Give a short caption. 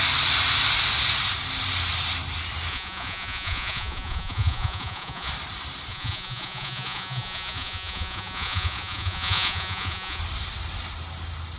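Cutting torch hissing steadily as it cuts through scrap steel.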